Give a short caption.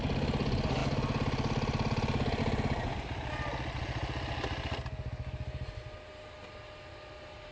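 Dirt bike engines running at low revs with an even firing pulse.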